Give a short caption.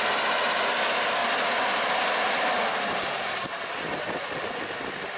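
Kubota ER587 rice combine harvester running.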